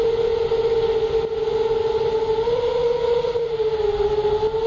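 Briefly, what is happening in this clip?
An RC plane's motor and propeller whine steadily, heard through the onboard action camera, over a rushing of wind.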